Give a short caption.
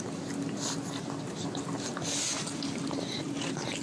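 A pug chewing peanut butter crackers: faint, irregular crunches and sticky mouth smacks as the peanut butter clings to the roof of its mouth.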